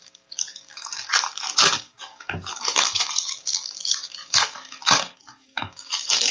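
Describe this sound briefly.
Foil trading-card pack wrappers crinkling and tearing in the hands, in irregular bursts with sharp crackles.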